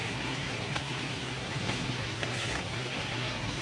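Steady rain hissing, with scattered drops ticking, over the low steady hum of a car engine idling.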